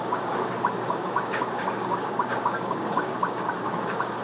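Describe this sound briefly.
Aquarium filter bubbling.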